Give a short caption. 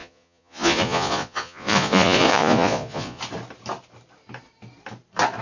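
Plastic parts of a Dyson DC41 vacuum cleaner being handled and pulled apart.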